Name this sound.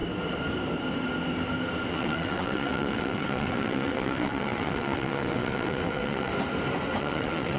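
train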